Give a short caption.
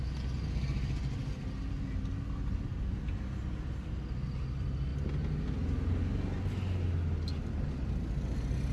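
Car engine and road noise heard from inside the moving car's cabin: a steady low rumble, with the engine note rising and falling a few times.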